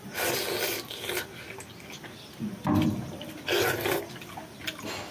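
Hand-eating sounds of basi pakhala (rice soaked in water) with chicken: several short, wet mouthfuls, the loudest just after two and a half seconds in. Near the end, fingers squelch in the bowl of watery rice.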